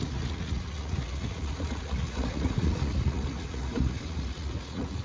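Wind buffeting the phone's microphone, a gusty low rumble.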